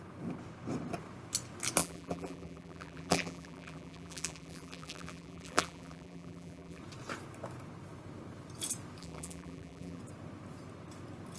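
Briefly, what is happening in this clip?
Loose Lego plastic pieces clicking and clattering as hands pick through and handle them.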